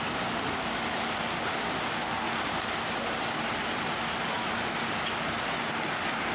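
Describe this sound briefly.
Steady outdoor background noise, an even hiss with a faint low hum under it and no distinct event.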